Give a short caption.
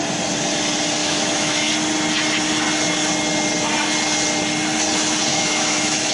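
Shop vacuum switched on.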